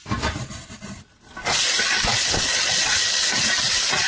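A wooden spoon scrapes a few times in a stainless steel pot of hot duck fat. Then chopped onion and garlic hit the fat, with a sudden loud sizzle about one and a half seconds in that carries on steadily as they start to fry.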